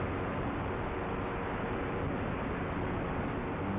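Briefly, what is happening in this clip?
DA-50 50cc two-stroke gasoline engine of a 25% scale clipped-wing Cub RC plane running in flight, heard close up from the nose with the propeller turning.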